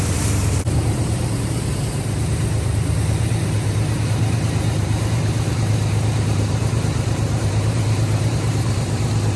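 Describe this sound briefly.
Boat's engine running with a steady low drone under the rush of water and wind.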